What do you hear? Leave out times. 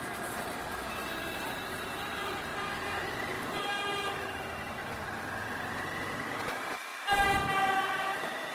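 Street traffic heard from a moving motorcycle: steady engine and road rumble.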